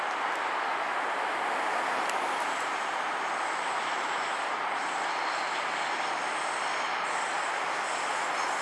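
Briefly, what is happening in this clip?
Electric commuter trains rumbling steadily through a rail yard, blended with traffic noise.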